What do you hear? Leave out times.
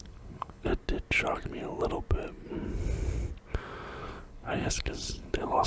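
A person whispering in soft phrases with pauses between them, with a few short sharp clicks scattered through.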